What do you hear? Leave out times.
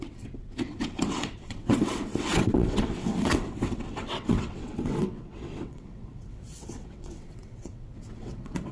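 Cardboard boxes handled by hand while unpacking a laptop: irregular scraping, rustling and knocks of cardboard against cardboard.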